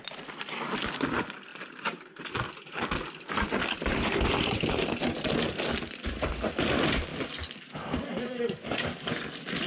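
Mountain bike tyres rolling over loose rocks and gravel on a steep, stony descent: an irregular clatter and crunch of stones, with the bike rattling over the bumps.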